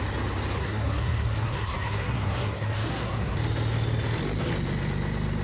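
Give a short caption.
Old Scania truck's diesel engine running steadily, its note said to sound like a plane.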